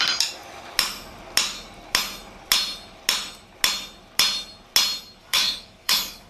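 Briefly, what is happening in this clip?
A hand hammer strikes a red-hot steel crowbar on an anvil, forging it back into shape.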